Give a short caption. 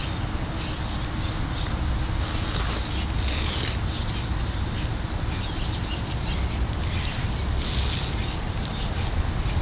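Outdoor ambient noise: a steady low rumble with scattered brief, faint high chirps throughout.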